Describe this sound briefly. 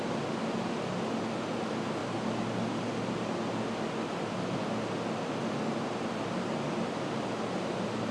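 Steady rushing noise with a low hum from a stopped Keihan 6000 series electric train's rooftop air conditioners and auxiliary equipment.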